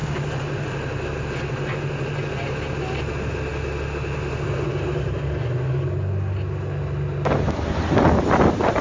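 A tugboat's diesel engine running steadily under wind and sea noise, its note shifting lower about five seconds in. Near the end the sound cuts to loud, gusty wind buffeting the microphone and sea water washing across a ship's deck.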